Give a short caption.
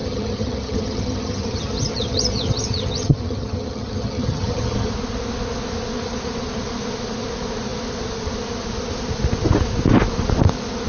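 Many honeybees flying in the air around the hives: a steady buzzing hum.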